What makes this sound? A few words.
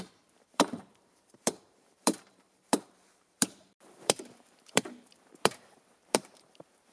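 axe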